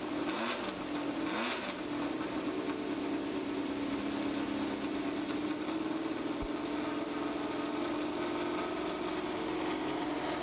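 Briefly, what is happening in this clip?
Ford Cosworth DFV 3.0-litre V8 of a 1970 Tyrrell 001 Formula 1 car warming up, idling steadily through open exhaust pipes.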